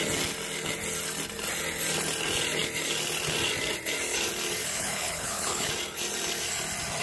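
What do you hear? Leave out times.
Wood lathe running while a turning chisel cuts into a spinning wooden handle blank: a continuous rough scraping of wood being shaved.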